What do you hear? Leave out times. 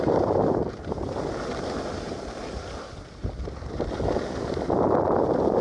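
Skis sliding and scraping over packed snow during a downhill run, with wind rushing over the phone's microphone.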